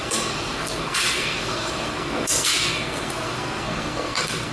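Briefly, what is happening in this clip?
Close-miked mouth sounds of chewing soft bread: about five sharp, wet smacks and clicks at irregular intervals, over a steady low hum.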